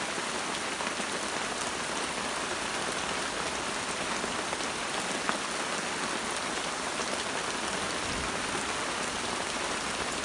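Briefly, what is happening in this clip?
Steady rain falling on a forest, an even hiss with a few single drops ticking louder now and then.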